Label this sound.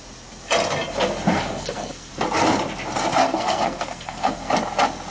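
steam locomotive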